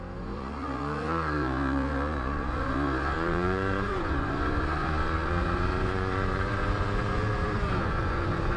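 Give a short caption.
Suzuki GSX-R150 single-cylinder engine accelerating hard from a standing start.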